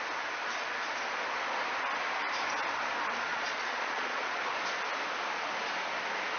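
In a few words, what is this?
scissors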